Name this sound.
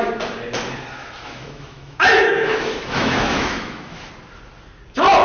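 shouting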